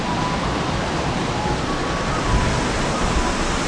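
Gusty wind blowing across the microphone: a steady rushing noise with uneven low rumbling buffets.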